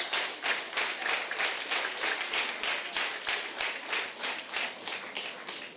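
Audience applauding with clapping in an even rhythm, about four claps a second, dying away near the end.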